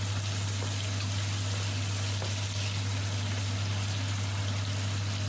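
Chicken, onion and tomato sizzling in hot oil in a stainless steel wok while being stirred with a wooden spatula, with a few faint scrapes of the spatula. A steady low hum runs under it.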